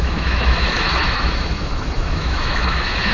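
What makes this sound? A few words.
waves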